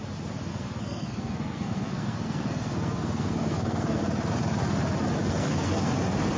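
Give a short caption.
Road traffic.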